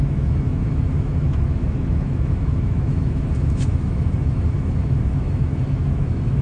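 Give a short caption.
Boeing 787-9 cabin noise in flight: a steady, deep rumble of airflow and engines heard from inside the cabin.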